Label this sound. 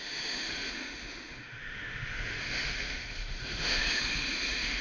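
snow carving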